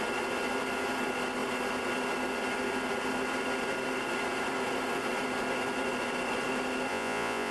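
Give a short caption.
Short Tucano's Garrett TPE331 turboprop engine and propeller droning steadily in cruise, heard on board: an even whine made of several held tones over a rushing noise, with no change in pitch or level.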